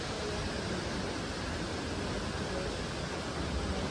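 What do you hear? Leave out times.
Waterfall's falling water rushing steadily, an even unbroken noise.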